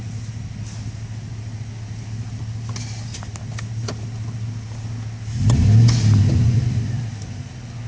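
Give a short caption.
Engine idling steadily, heard from inside the cab while the four-wheel-drive selector is worked, with a few sharp clicks.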